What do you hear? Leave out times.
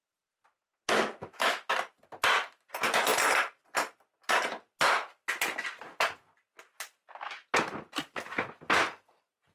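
Sharp plastic clicks and knocks of Stanley organiser cases being handled: latches snapping, clear lids closing, and cases set down onto one another. The clicks come irregularly.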